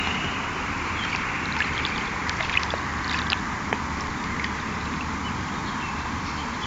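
Steady rushing noise with a few faint, short high clicks and chirps scattered through it.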